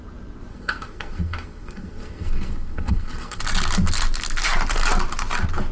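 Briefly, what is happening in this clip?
Trading cards being handled over a table.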